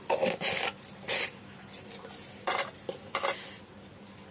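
Steel kitchen utensils clinking and scraping against a steel mixer jar, in about four short bursts.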